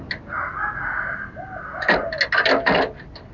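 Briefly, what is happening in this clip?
Spotted dove moving about in a wire-mesh cage.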